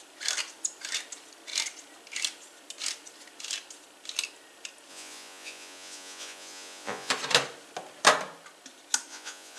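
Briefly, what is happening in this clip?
Handheld manual can opener being cranked around a tuna can lid.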